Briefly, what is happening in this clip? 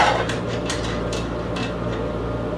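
Scattered metal and plastic clicks, clanks and knocks as a new chainsaw powerhead is handled on a workbench and its sprocket-side cover taken off for fitting the bar and chain, over a steady low hum.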